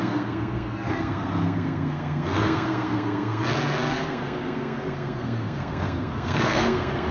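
An engine running, its pitch shifting a little up and down, with several short bursts of hiss about two, three and six seconds in.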